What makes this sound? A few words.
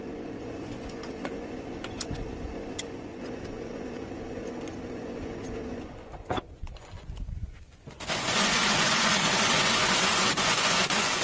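lathe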